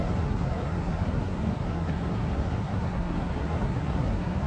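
Steady rush of a fast-flowing river over rapids, mixed with a low wind rumble on the microphone.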